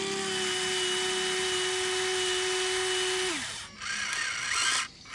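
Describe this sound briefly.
Electric gear motors of a Huina RC excavator whirring in short, loud, high-pitched bursts as the boom, arm and bucket move.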